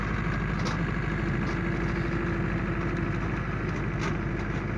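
Ursus C-360 tractor's four-cylinder diesel engine running steadily as it pulls a trailed sugar-beet harvester past, with a couple of faint knocks from the machinery.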